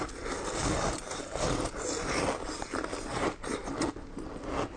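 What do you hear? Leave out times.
Someone biting into and chewing a block of compacted shaved ice soaked in passion fruit juice: a dense, continuous run of crisp crunches.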